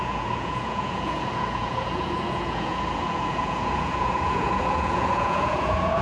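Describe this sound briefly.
Toei Mita Line 6500-series subway train pulling into an underground station, with steady running and wheel noise. Its electric traction motors' whine falls in pitch as the train brakes.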